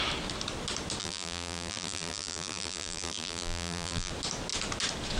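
Computer keyboard typing a short line of text: a quick, faint run of keystrokes, several a second, for about four seconds. A short soft hiss comes just before it.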